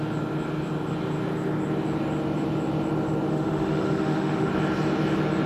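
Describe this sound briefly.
Fk 12 Comet light-sport biplane's piston engine and propeller droning steadily as the plane flies toward the listener, growing evenly from faint to loud.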